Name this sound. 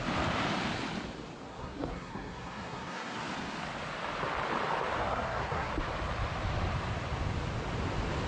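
ocean waves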